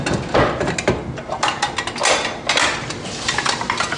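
Small decorative objects being handled and set down on a wooden hutch shelf, giving scattered light clicks and knocks, the loudest a little over two seconds in.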